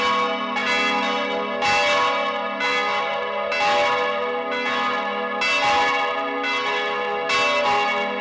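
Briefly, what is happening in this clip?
Several church bells swinging in a steel bell frame, ringing together as a continuous peal, their strokes overlapping and each one ringing on into the next.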